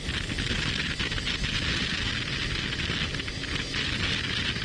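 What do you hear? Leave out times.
Wind rushing over the microphone on a moving motorcycle, a steady hiss, with the bike's engine humming low underneath.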